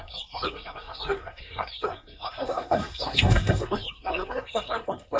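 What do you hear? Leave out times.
Desi hens clucking while chicks peep in quick, high, falling chirps, a busy chatter of short calls throughout.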